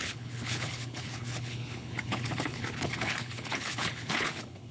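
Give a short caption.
Paper rustling and crinkling as an envelope and gift wrap are handled and opened, in irregular scrapes and crackles over a steady low hum.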